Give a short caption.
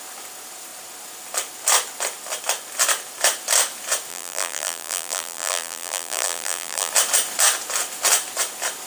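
3x3 Rubik's cube being turned at speed in a speedsolve.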